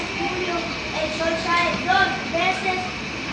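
Children's voices speaking, the words unclear.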